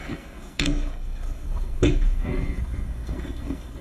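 A plastic jar of rock-tumbler grit being handled and set down on a wooden table: a sharp click about a second in and a second knock about two seconds in, with small handling noises and a low rumble between them.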